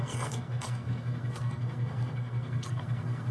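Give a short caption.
Close-up eating sounds: a spoon clicking against a bowl, with chewing and noodles being slurped, over a steady low hum.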